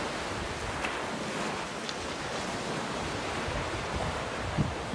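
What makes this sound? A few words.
ocean waves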